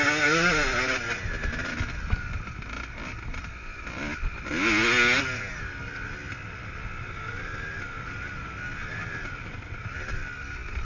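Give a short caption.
Kawasaki KX250 dirt bike engine being ridden, revving up and falling back in pitch in repeated bursts of throttle, with quieter steady running and a rushing noise in between. A few sharp knocks come from the bike over the rough ground.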